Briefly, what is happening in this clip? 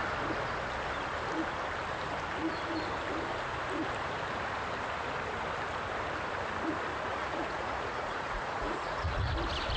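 Steady rushing of a river flowing past.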